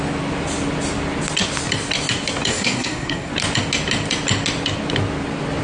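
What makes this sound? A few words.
bolt tightening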